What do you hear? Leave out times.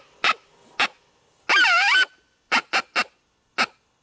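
Coyote challenge barks.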